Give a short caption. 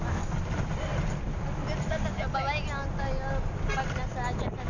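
Inside a moving bus: a steady low rumble of engine and road noise, with voices talking over it now and then.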